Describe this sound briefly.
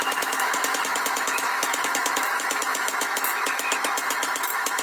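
Hand hammer blows on a red-hot railroad spike over a steel anvil, a fast run of sharp strikes.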